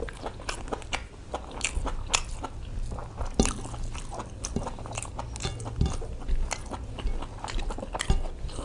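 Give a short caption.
Close-miked chewing of spicy mutton boti (goat large intestine) and khichdi eaten by hand: a dense, irregular run of mouth clicks and smacks.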